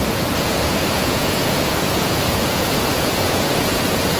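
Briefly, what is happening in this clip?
Rain-swollen creek rushing over boulders in white-water rapids: a loud, steady roar of water, high after a downpour.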